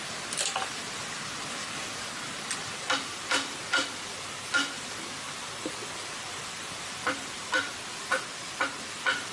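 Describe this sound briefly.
Large chopping knife striking green bamboo, sharp knocks in quick runs of two to five as square holes are cut into a bamboo tube, over a steady background hiss.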